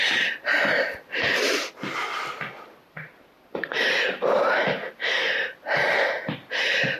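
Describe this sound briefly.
A woman breathing hard and fast.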